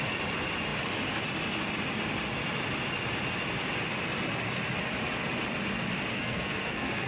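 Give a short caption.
Model freight train rolling past on a layout's track: a steady rolling noise of many small wheels on rail.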